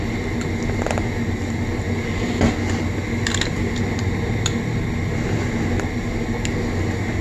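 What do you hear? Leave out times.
Scattered clicks, taps and knocks of hand tools and small parts being handled on a workbench, over a steady background hum.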